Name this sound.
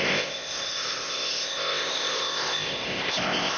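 nailer, table saw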